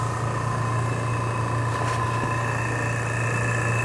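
1947 Kelvinator refrigerator compressor running steadily just after start-up on a test run: a low, even hum with faint steady higher tones above it.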